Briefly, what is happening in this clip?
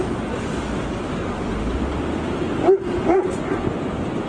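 A dog barking a few times, short separate barks.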